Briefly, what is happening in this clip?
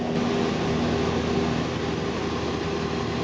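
Piston engine and propeller of a single-engine high-wing light aircraft droning steadily in flight, heard inside the cabin with rushing air noise.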